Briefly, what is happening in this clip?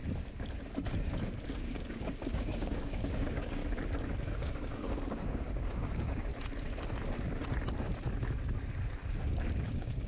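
Wind rushing over the microphone of a mountain bike camera, mixed with the tyres and bike rattling over a rocky dirt trail, steady throughout.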